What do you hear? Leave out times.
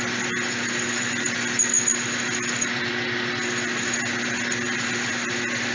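Myford 254 gear-head lathe running steadily while a twist drill in the tailstock bores into a rusted steel axle shaft turning in the chuck: a constant mechanical hum with a faint high whine that comes and goes.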